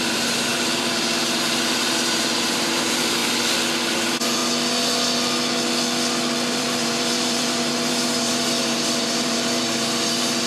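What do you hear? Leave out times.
Cat 309 mini excavator running with a hydraulic flail mower spinning on its arm, a steady hum of engine and rotor over an even hiss.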